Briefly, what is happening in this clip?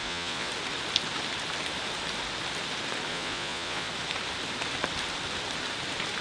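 A steady, even hiss like rain, with a brighter high band running through it and a few sharp ticks scattered across it.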